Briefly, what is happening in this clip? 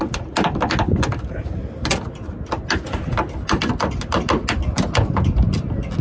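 Sharp, irregular clicks and snaps as a Honda Civic hatchback's roof rain gutter trim is pried up out of its channel, over a low background rumble.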